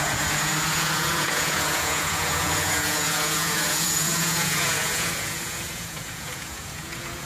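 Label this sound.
quadcopter motors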